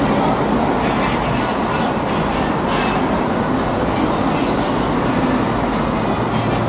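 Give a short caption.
Steady city street noise: traffic running on the road alongside.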